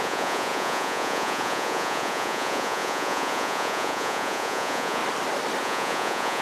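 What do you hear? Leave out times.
Steady rushing of a mountain stream, an even, unbroken hiss of water.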